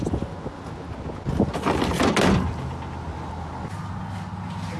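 Scrap junk clattering as it is handled and tossed, with a loud crash about two seconds in, followed by a steady low engine hum.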